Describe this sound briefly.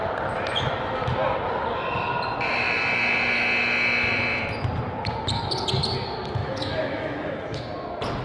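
Basketballs bouncing on a hardwood gym floor during a full-court scrimmage, with players' voices echoing in the hall.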